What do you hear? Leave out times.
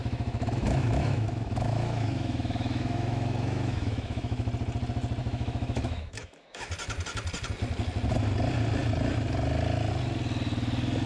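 Yamaha Raptor 700R sports quad's single-cylinder four-stroke engine, fitted with an aftermarket Monster exhaust, running as the quad is ridden along a trail.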